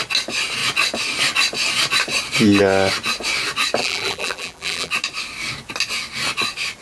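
Iwasaki fine float (a Japanese carving file) being pushed in repeated short strokes across the wooden blade bed inside a kanna's mortise, scraping off fine shavings to smooth the bed flat.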